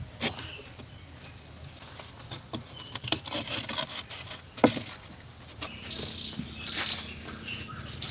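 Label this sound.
rooster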